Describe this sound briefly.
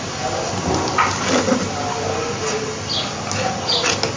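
Handling noises from unpacking a laptop from its cardboard box: scattered rustling, scraping and light taps.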